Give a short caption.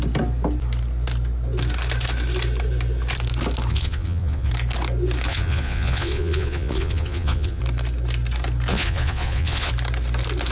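Plastic wrappers crinkling and rustling, with light plastic clicks and taps, as wrapped packages are handled and stacked in a mini fridge's freezer compartment, over a steady low hum.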